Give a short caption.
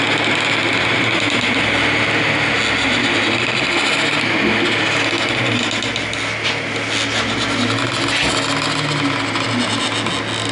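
3D printer running a print: its stepper motors whir and buzz in shifting pitches as the print head and extruder move, over a steady fan hum, with a few light clicks.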